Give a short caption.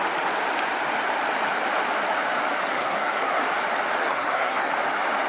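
River water running over a shallow, stony bed: a steady rush of flowing water.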